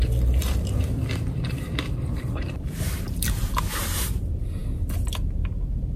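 Crunchy ice cream cone being bitten and chewed: a run of crisp crunches, thickest around three to four seconds in, that stop a little after five seconds. A low steady hum runs underneath.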